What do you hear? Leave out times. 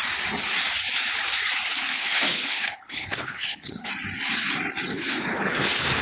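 A hand float rubbing and scraping over fresh cement plaster on a brick column, a steady gritty hiss.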